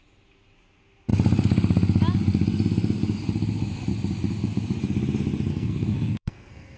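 A loud engine running close by, a fast even pulse that starts suddenly about a second in and cuts off about six seconds in, leaving a much quieter steady background.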